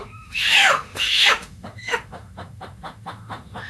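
Chicken squawking loudly twice in the first second and a half, followed by a run of quick, softer clucks, about four or five a second.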